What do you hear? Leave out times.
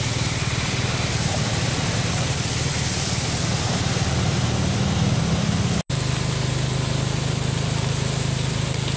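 Traffic driving through floodwater on a flooded road: engines running and tyres splashing through water over a steady rushing noise.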